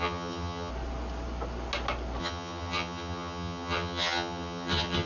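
Scattered light metallic clicks and taps as a server CPU heatsink is seated and a screwdriver engages its mounting screws. One sharper click comes about three and a half seconds in, and a quick run of clicks near the end.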